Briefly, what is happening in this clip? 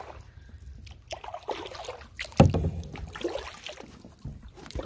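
A Swift Solo Prospector canoe being paddled on calm water: irregular swishes and drips of the paddle strokes, with a few sharp knocks.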